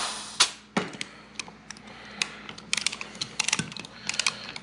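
A short blast of compressed air from a blow gun, forcing the pistons out of a Wilwood brake caliper, then two sharp metallic knocks and a run of irregular clicks and taps from hand tools working the pistons back in.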